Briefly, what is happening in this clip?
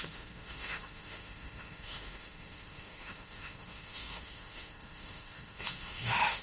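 A steady high-pitched insect drone, like crickets, with a few short clicks and scrapes of a fork and spoon against a plastic plate and soft chewing.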